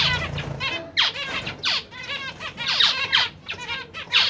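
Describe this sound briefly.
A flock of caged zebra finches calling in dense, rapid, short nasal chirps, with wings fluttering as birds fly about the cage.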